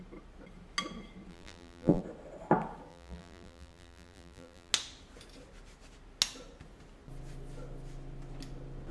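Five separate sharp clinks and taps of a glass mixing bowl and a metal flour sieve being handled while flour is sifted over whisked egg foam; the first clink rings briefly. A faint low steady hum sets in near the end.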